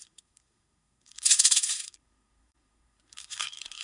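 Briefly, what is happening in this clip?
Sprinkles, glitter and small beads being shaken out of small containers onto slime in a glass bowl: a series of short rattling, pattering pours with scattered clicks.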